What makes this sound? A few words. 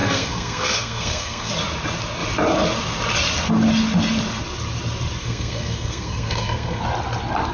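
frying onions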